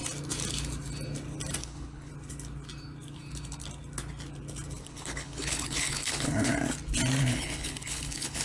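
Clear plastic packaging being crinkled and pulled open by hand to free a webcam's USB cable. Faint crackling that grows louder and busier about two-thirds of the way through.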